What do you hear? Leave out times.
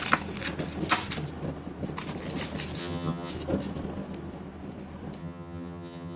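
Knife cutting through the crisp, flaky phyllo layers of a baked baklava.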